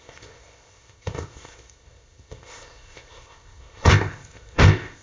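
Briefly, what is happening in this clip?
Plastic worm breeding trays knocking and thunking against the rim of a worm bin as they are emptied and set down. The knocks come in groups.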